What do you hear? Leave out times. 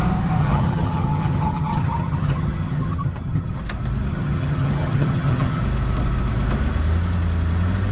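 Koenigsegg One:1's twin-turbo V8 heard from inside the cabin.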